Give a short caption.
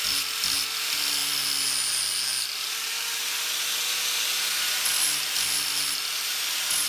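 Angle grinder with an abrasive disc grinding rust off a steel pocket-knife blade. A motor whine wavers and dips as the blade is pressed against the disc, over a dense hiss of abrasion.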